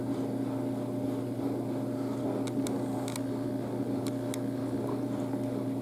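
A steady low electrical hum of room tone, with a few faint soft ticks.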